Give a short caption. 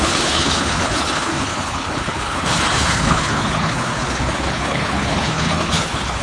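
Diesel engines of heavy trucks passing on a busy road, among them a concrete pump truck and Kenworth and Peterbilt multi-axle dump trucks.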